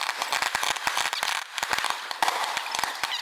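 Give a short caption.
Fireworks display.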